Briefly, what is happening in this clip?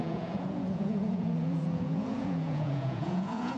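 Autocross racing buggy engine at full race pace on a dirt track, its revs climbing and dropping back again and again as it drives through corners.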